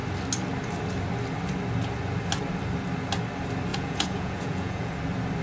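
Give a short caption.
Wooden chopsticks clicking against a nonstick pot while sliced onions are spread through the sauce. There are several scattered light clicks.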